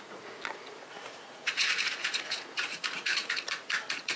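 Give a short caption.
Pet rodent clambering on the wire bars of its cage.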